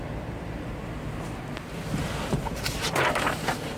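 Low steady background hum inside a car cabin, then rustling and handling noise on the microphone in the second half, loudest about three seconds in, as the phone is swung from the gear shifter to the seat.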